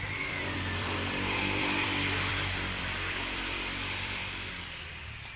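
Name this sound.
vehicle engine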